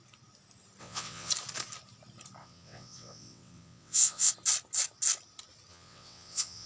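Wet mouth smacks and sucking of a person eating stingless bee honeycomb, slurping the honey from the comb: a few smacks at the start, then a quick run of about six about two-thirds of the way through.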